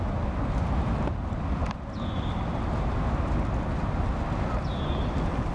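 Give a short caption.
Steady outdoor rumble and hiss of wind across the microphone.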